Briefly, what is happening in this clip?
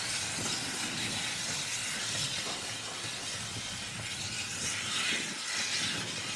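A steam train running on the track, a steady rush with a hiss of steam.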